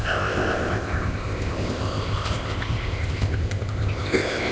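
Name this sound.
waves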